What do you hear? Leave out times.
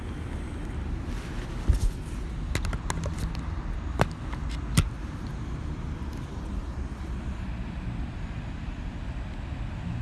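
Steady low outdoor rumble.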